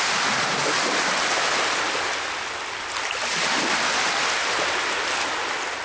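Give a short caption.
Ocean surf: waves washing in and breaking against rock.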